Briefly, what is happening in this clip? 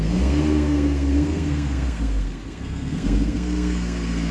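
Volkswagen Polo 16V's four-cylinder petrol engine running at low revs while the car creeps forward, its pitch stepping up and down several times with the throttle.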